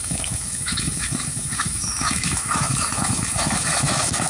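Hoofbeats of a horse and a steer galloping on sand, a fast, uneven run of dull thuds that grows louder as they come closer. A sharp knock stands out near the end.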